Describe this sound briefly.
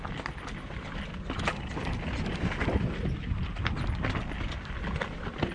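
Mountain bike riding over rough singletrack: tyres crunching on loose stones, with the bike rattling in irregular sharp clicks and knocks over a steady low rumble.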